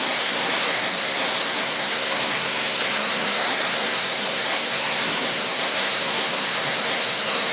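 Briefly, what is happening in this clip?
Mountain stream rushing and splashing over boulders in a small whitewater cascade, a steady, unbroken hiss of moving water.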